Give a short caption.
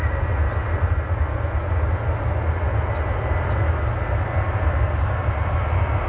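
Boeing 737-800's CFM56-7B turbofan engines running as the airliner moves along the runway: a steady heavy rumble with a thin, even high whine on top.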